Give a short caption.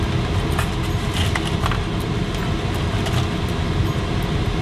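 Steady low rumble and hum of a running car, heard from inside the cabin, with a few faint clicks from eating.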